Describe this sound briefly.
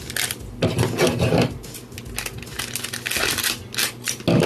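A small packet of stickers being crinkled and torn open by hand. The rustling runs throughout.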